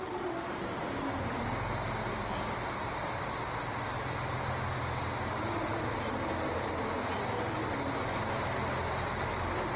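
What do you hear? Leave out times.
JR Hokkaido KiHa 261 series diesel multiple unit pulling out of a station.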